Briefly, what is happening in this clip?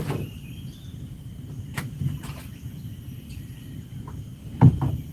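A small wooden boat being paddled.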